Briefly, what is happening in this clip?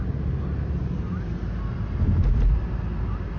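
Steady low rumble of a car's engine and tyres heard inside the cabin while driving.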